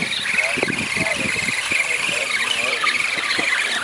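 Electric motor and gear drivetrain of a radio-controlled scale truck whining at a high, wavering pitch under load as it churns through thick mud.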